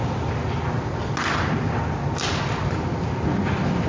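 Two sharp snaps about a second apart, near the middle: a large communion wafer, the priest's host, being broken at the fraction of the Eucharist.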